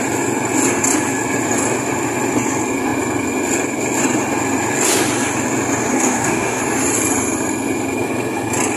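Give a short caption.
Steady road and wind noise from riding along a road, with motorcycle and motorcycle-tricycle engines running in the traffic nearby.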